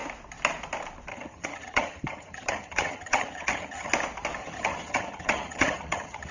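Hard plastic toy parts clicking and clattering as a small toy excavator is handled on a plastic toy truck: a quick, irregular run of light taps, several a second, thinning out near the end.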